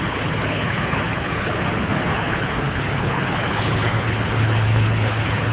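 Steady background traffic noise with a low engine hum that grows louder about three and a half seconds in and eases near the end.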